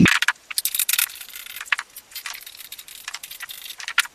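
Chalk tapping and scratching on a blackboard while a formula is written: a quick, quiet run of short ticks and scrapes for about a second, then fainter scattered strokes that die away about a second before the end.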